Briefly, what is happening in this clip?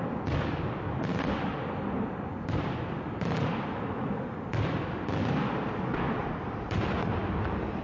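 Daytime aerial firework shells bursting overhead.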